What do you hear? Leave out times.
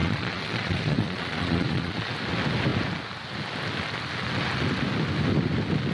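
Steady rain hiss.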